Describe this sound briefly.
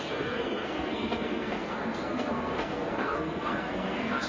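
Passenger multiple-unit train running past on the station tracks, a steady rumble of wheels and running gear with some clickety-clack over the rail joints. Voices are heard faintly in the background.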